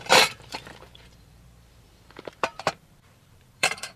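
Utensils and dishes being handled on a camp table: a knife clatters against a plate and cutting board, with a couple of loud knocks at the start and scattered lighter clinks and taps later.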